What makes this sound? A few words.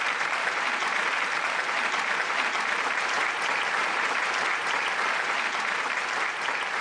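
applause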